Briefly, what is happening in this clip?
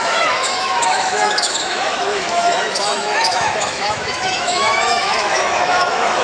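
A basketball bouncing on a hardwood gym floor with sharp knocks, under many overlapping voices of players and spectators shouting and talking in the gym.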